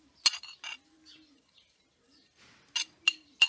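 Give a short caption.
Eggs knocked and cracked against the rim of a glass bowl.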